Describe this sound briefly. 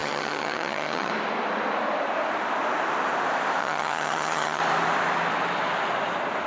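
Jet airliners on final approach.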